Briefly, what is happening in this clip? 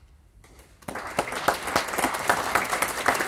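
A hush with a few faint clicks.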